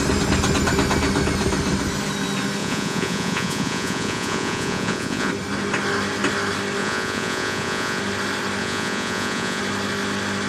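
Front-loading washing machine winding down from a 500 rpm interim spin during a suds-lock cycle: a slowly falling motor whine and a low drum rumble that dies away about two seconds in, leaving a steady machine hum.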